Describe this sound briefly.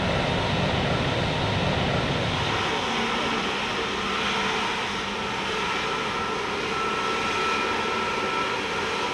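Jet airliner engines running as a plane passes.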